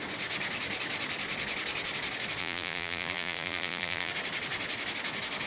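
Nail file rubbed quickly back and forth across the page edges of a paperback manga: a faint, even scratching of several strokes a second, sanding an ink stamp off the edges.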